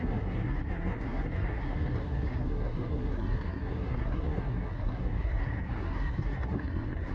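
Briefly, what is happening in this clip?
Wind buffeting a GoPro's microphone as a mountain bike is ridden at speed, a steady rushing noise heavy in the low end, with small rattles and ticks from the bike over rough, stony ground.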